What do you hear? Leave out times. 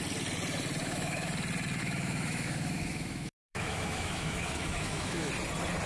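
Indistinct murmur of a gathered outdoor crowd, a steady bed of voices that swells and fades.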